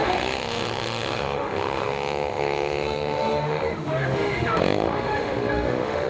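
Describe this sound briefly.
Speedway motorcycles' 500cc single-cylinder engines racing round the track, their pitch rising and falling again and again as the riders open up on the straights and shut off into the bends.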